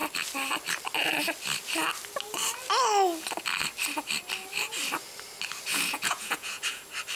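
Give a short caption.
Young baby cooing and babbling in short pitched sounds.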